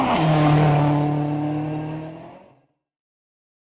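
Rally car engine passing at full revs on a gravel stage: the engine note drops as it goes by, then holds steady as the car draws away, fading out about two and a half seconds in.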